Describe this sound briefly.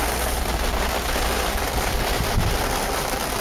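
Heavy rain pouring down steadily, an even hiss of water with a few sharp drip clicks.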